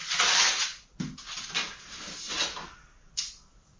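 White paper packing rustling and crinkling in several short bursts as black steel shelf uprights are unwrapped and lifted from their box, with a dull knock about a second in.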